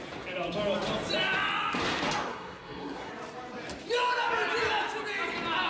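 Sharp slams of pro wrestlers' bodies and strikes in the ring, several times, the loudest about four seconds in, over shouting voices in a large hall.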